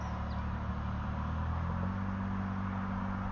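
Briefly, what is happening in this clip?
Road traffic.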